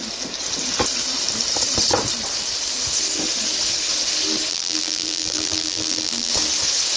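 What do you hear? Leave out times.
Breaded pigeon breast chunks frying in hot vegetable oil in a skillet, the sizzle growing steadily louder as more pieces go into the pan.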